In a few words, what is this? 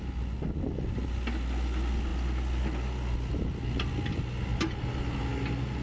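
excavator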